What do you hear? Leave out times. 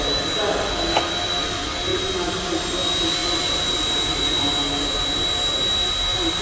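Eachine E129 micro RC helicopter hovering, its motor and rotor giving a steady high whine that wavers slightly in pitch, in a large gym hall.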